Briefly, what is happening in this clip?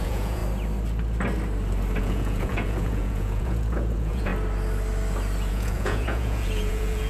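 Hitachi 120 hydraulic excavator's diesel engine running steadily with a constant hydraulic tone as the bucket digs and lifts mud from a ditch.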